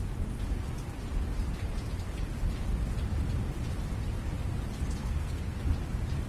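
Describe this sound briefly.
Steady rain of a thunderstorm, a continuous hiss with many small drop ticks.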